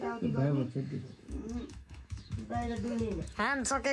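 Voices talking in a small room, with a short rising-and-falling cry near the end. From about a second in come soft, repeated low thuds of fists pounding on a bare back during a massage.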